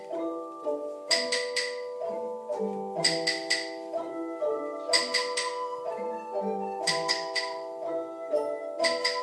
Ein musikalischer Abend der Schüler der Blücherschule Wiesbaden.
Wiesbaden, Germany